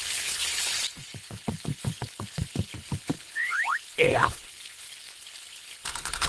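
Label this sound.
frying food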